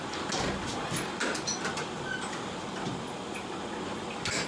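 A few short, sharp clicks and knocks, three of them spread over the few seconds, over faint room tone.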